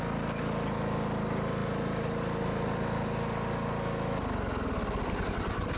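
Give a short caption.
John Deere D105 riding lawn tractor's engine running steadily at high throttle.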